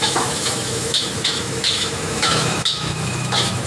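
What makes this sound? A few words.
wok spatula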